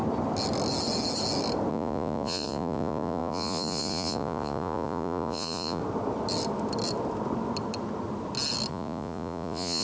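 Casting reel ratcheting in about a dozen short, irregular bursts while a large sturgeon is being fought on the line. A steady low rush runs underneath.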